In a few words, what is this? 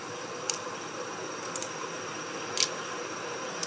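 clicking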